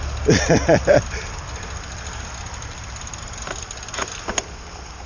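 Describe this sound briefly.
Canyon Grail gravel bike rolling along a leaf-covered dirt trail, giving a steady low rolling noise from tyres and bike, heard through a handlebar-mounted camera's microphone.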